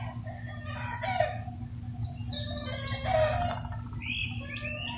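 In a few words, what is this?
chicken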